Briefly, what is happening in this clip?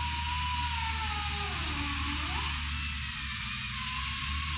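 Pneumatic chain saw cutting into a stone block: a loud, steady hiss with a whine from the air motor that dips in pitch a few times as the chain bites.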